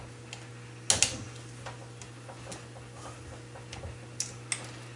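Pliers clicking against the metal terminal tab of a 12-volt battery as the tab is bent up: a few sharp, scattered clicks, the loudest at the start and about half a second in, over a steady low hum.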